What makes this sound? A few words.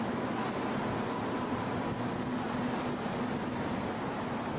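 train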